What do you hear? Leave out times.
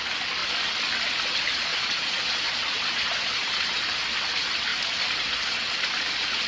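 Small garden waterfall splashing down rocks into a pond: a steady, unbroken trickling and splashing of falling water.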